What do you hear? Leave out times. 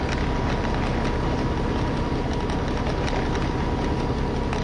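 Semi-truck diesel engine idling steadily, heard close up from behind the cab, with a thin steady whine above it and a few light clicks.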